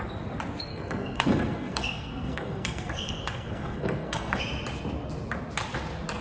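Table tennis rally: the plastic ball clicking sharply off the rackets and pinging short and high on the table, several strokes a second apart in an uneven rhythm, with more ball clicks from neighbouring tables.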